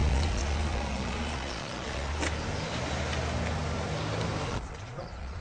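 A motor vehicle's engine running close by, a steady low hum that starts abruptly and drops away about four and a half seconds in.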